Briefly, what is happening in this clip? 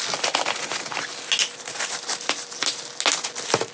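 Clear plastic food-prep gloves crinkling and rustling as gloved hands handle raw chicken pieces, with scattered taps and clinks of seasoning jars and their caps.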